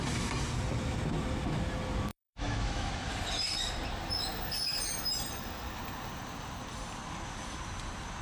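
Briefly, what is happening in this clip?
Kobe Electric Railway train running on the track.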